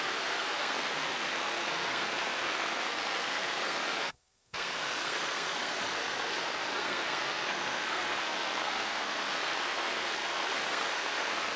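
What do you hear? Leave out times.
Steady rushing of water tumbling down a rocky cascade.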